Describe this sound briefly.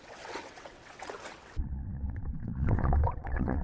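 Bare feet wading through a shallow river, the water sloshing and splashing irregularly with each step.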